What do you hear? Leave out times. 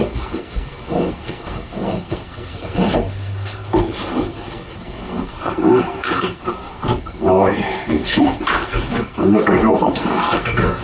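A car battery being handled and shifted on a plywood workbench.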